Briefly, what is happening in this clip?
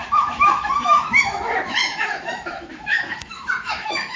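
F1B mini goldendoodle puppies playing, giving many short high yips and whines.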